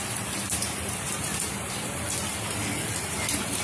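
Rain falling on a flat rooftop with standing puddles: a steady hiss with scattered sharper drip ticks.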